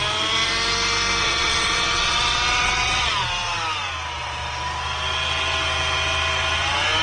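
Honda Accord engine being revved, with a whine like a supercharger from the worn bearing in the serpentine belt tensioner pulley. The whine's pitch follows engine speed: held high, falling about three seconds in, then climbing again near the end.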